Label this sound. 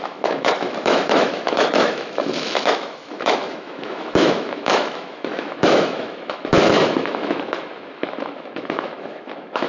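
fireworks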